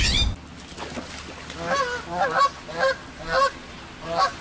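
A brief burst of bird chirps over a low rumble at the very start, then Canada geese honking: a series of short calls spread over the next few seconds.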